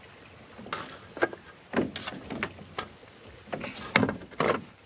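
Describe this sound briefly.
Irregular clicks and knocks of oars and metal riggers being handled and fitted on a folding rowing boat.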